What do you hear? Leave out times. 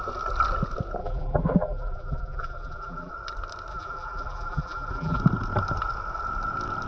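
Underwater sound through a diver's camera. A steady high whine of boat motors carries through the water, with scattered sharp clicks and muffled sloshing.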